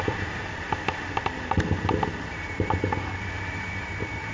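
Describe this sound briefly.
Wind rumbling and buffeting against the camera and its housing in flight under a tandem paraglider, with scattered clicks and a thin, slightly wavering high tone that drops out now and then.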